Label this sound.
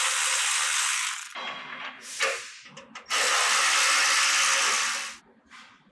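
electric ratchet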